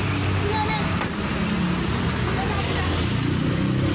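A motor vehicle engine running steadily close by, with a single sharp knock about a second in, against faint voices.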